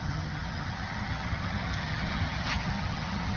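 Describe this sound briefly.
Caterpillar 924G wheel loader's diesel engine running as the machine works and moves.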